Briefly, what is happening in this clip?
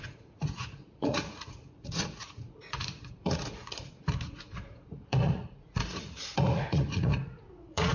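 Repeated knocks and thuds while food is being prepared.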